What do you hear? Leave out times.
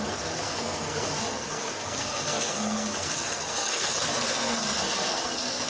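Model train running along its track.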